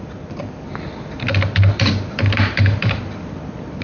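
A short run of faint, irregular light clicks and taps in the middle of an otherwise quiet pause: handling noise from the phone filming the page as it is moved.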